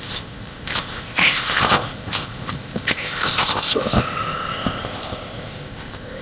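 Paper pages of a comic magazine being turned and handled by hand, rustling most between about a half and four seconds in, then quieter.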